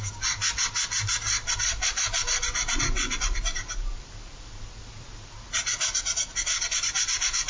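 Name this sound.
blending stump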